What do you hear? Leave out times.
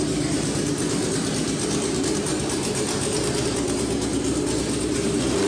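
Honda H-series four-cylinder engine in an H2B-swapped Civic idling steadily.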